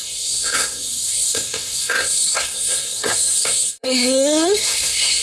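Insects chirring steadily in the background, with scattered light clicks and knocks. The sound cuts out abruptly about three and a half seconds in, then a brief high, bending call follows.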